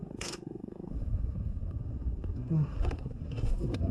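A steady low buzz that stops about a second in, followed by rustling, scraping and knocking of close handling noise on a body-worn camera, with wind rumbling on the microphone.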